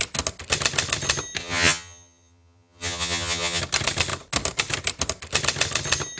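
Typewriter keys clacking fast in two runs with a short pause between them, each run ending with the ring of the bell.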